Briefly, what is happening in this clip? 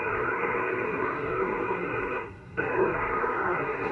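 Radio communications channel hiss with no one speaking, as the loop is keyed open. It comes in four stretches that cut in and out sharply.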